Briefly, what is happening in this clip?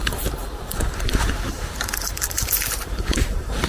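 Footsteps crunching on a dry dirt path, a series of scattered crunches and clicks.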